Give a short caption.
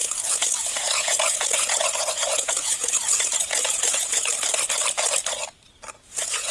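Wire whisk beating egg, sugar and spices in an enamel bowl, the wires clicking rapidly against the bowl.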